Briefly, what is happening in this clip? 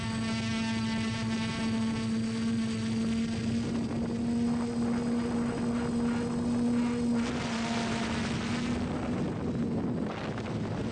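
Motors and propellers of a small camera drone in flight, giving a steady hum.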